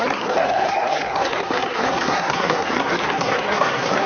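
A group of people applauding steadily, with a brief voice rising over the clapping near the start.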